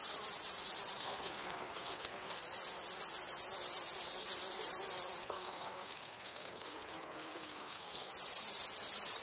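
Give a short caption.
A steady chorus of stridulating insects: a dense, very high-pitched chirring made of rapid pulses.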